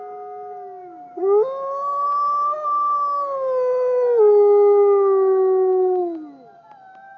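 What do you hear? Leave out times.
Wolves howling together: one holds a steady high note while another howls lower.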